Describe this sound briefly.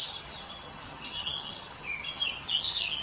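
A songbird singing in rapid, high twittering phrases.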